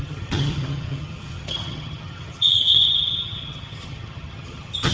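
Volleyball being played: the ball is struck with sharp smacks twice early on and again hard near the end, and a referee's whistle is blown once, a steady shrill blast of nearly a second, about halfway through.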